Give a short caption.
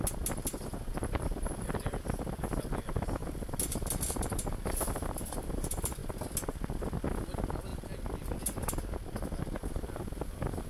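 Wind buffeting the microphone over the running noise of a vehicle moving along a rough dirt track, with occasional light clicks and rattles.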